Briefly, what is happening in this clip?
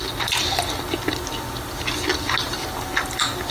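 Close-up mouth sounds of a person eating a sauced fried chicken wing: chewing, biting and picking meat off the bone.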